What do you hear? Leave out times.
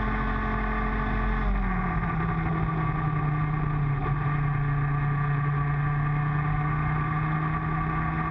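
Racing kart's IAME Leopard 125cc two-stroke engine held at high, steady revs.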